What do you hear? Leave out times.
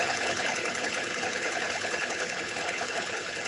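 Metal lathe running steadily, a continuous hum and whine of motor and gears, while machining a weld-built-up part down to bearing size.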